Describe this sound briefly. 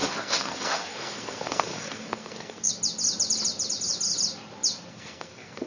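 An animal chirping.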